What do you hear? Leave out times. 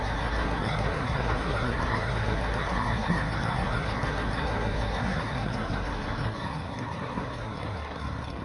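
Scania R143 V8 diesel truck engine running steadily while the hydraulic tipper body lifts.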